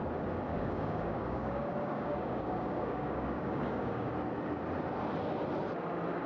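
Hong Kong double-deck electric tram running past along its street track: a steady, even noise of steel wheels on the rails and the traction motors, with no sudden knocks.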